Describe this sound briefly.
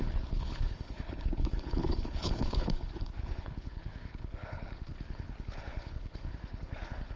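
Mountain bike rolling fast down a dirt trail: wind buffeting the microphone and tyres on dirt make a steady low rumble.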